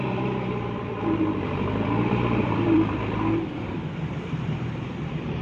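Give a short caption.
JCB 3DX backhoe loader's diesel engine working under load as it pushes soil with its front bucket, the engine note rising and falling. The sound changes abruptly a few times.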